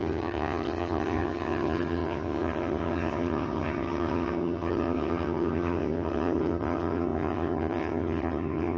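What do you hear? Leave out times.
A fighter jet, an F-16, makes a low pass with its engine running in a loud, continuous roar.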